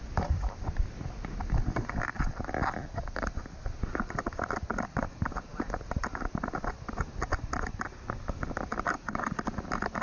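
Close rustling, scraping and tapping on a chest-mounted action camera, made by an arm and clothing rubbing against the camera and its mount. The result is a dense, irregular run of clicks.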